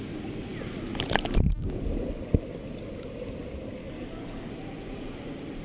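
Pool water sloshing and lapping close to the microphone, with a louder splash about a second in, then a steady rush of moving water.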